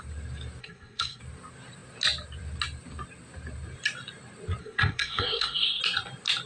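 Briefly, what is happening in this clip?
Chewing and mouth sounds of a person eating dry-fried pork with raw cucumber: wet smacks and crisp crunches, with sharp clicks at irregular intervals throughout.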